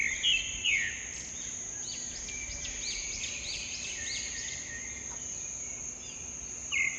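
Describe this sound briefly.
Birds chirping in short, quick trills, in three louder clusters, over a steady high-pitched insect drone.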